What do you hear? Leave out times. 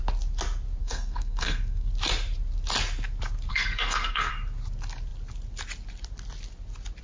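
Sticky slime clicking and crackling as it is handled.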